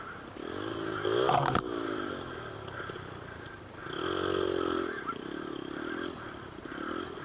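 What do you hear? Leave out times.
Dirt bike engines revving as motorcycles go past.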